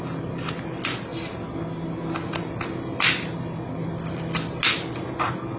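Kitchen knife cutting raw potato slices on a plastic chopping board: about eight separate, unevenly spaced knocks as the blade hits the board, the loudest a little past halfway. A steady low hum runs underneath.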